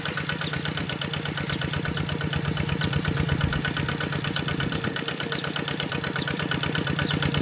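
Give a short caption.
Single-cylinder diesel engine of a two-wheel walking tractor running steadily while pulling a disc plow through soil.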